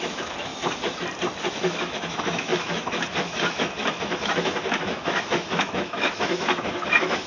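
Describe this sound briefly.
A train hauled by two small narrow-gauge Quarry Hunslet steam locomotives running past, with a quick, regular chuffing of exhaust beats and the clatter of the coach wheels on the rails.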